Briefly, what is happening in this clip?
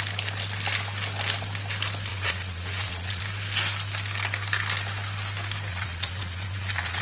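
Water at a rolling boil in a large stainless steel pot, bubbling with an irregular crackle, over a steady low hum.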